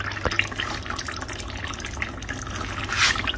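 Leftover coolant dripping and trickling out of a Toyota 2GR-FE V6 engine, faint, with scattered small drip ticks and a brief hiss about two and a half seconds in.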